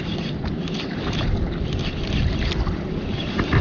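Wind on the microphone and water moving against a kayak's hull, with faint scattered clicks.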